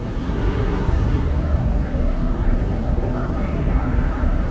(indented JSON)
{
  "title": "Gesundbrunnencenter - Parkdeck",
  "date": "2009-03-18 20:10:00",
  "description": "18.03.2009 20:10 parking deck, closing time, tristesse, drabness ...",
  "latitude": "52.55",
  "longitude": "13.39",
  "altitude": "47",
  "timezone": "Europe/Berlin"
}